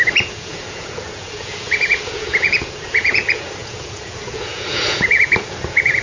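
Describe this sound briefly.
Duckling peeping.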